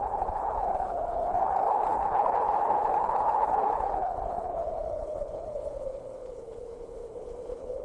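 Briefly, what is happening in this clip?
A low-flying biplane's propeller engine passes overhead.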